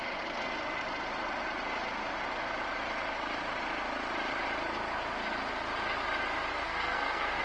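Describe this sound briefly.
Air-ambulance helicopter coming in to land: steady rotor and turbine noise that grows louder as it descends and approaches.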